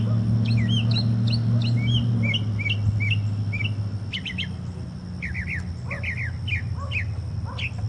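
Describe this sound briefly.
Northern mockingbird singing.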